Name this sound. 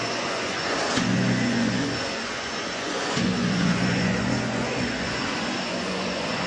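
vacuum cleaner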